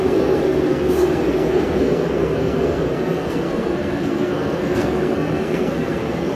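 A steady low mechanical hum that holds at an even level throughout.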